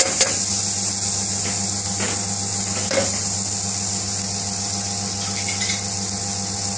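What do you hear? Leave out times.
Sliced onions and green chillies frying in a pan on a gas burner: a steady sizzling hiss over a low hum, with occasional sharp metal clinks as the ladle stirs and the pan is tossed.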